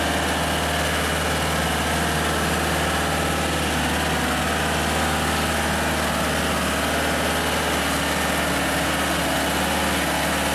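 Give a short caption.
Genie GS-4390 rough-terrain scissor lift's engine running steadily as the lift drives on gravel.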